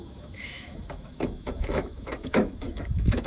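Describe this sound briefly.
Car door being unlocked with a key and opened: a run of sharp clicks and clunks from the key turning in the lock and the door handle.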